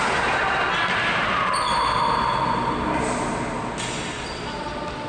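Badminton being played on an echoing gym court: a sharp racket hit on the shuttlecock at the start, followed by a loud wash of noise that fades over the next few seconds.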